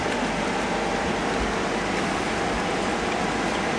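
Several baby hedgehogs lapping milk from shallow dishes, a steady dense patter of small clicks.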